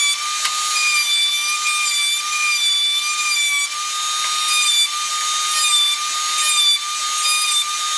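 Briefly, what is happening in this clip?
Electric router spinning a quarter-inch round-over bit in a router table, a loud steady high whine that dips slightly in pitch now and then, as pine blocks are fed past the bit to round over their edges.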